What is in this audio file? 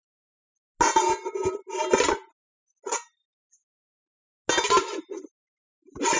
Sound effects > Objects / House appliances
metal-bowls-stacking
Stacking metal bowls. Recorded with Zoom H6 and SGH-6 Shotgun mic capsule.